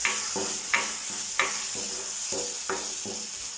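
Chopped onion, tomato and green beans frying in oil in a metal kadai: a steady sizzle, with a plastic spatula scraping and stirring them around the pan in strokes about every half second to a second.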